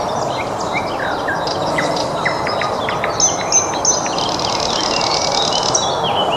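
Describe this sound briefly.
Several songbirds singing in spring woodland.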